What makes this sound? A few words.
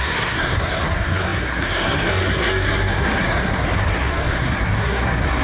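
backhoe loader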